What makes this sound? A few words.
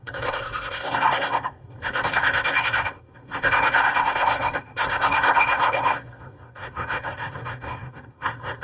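file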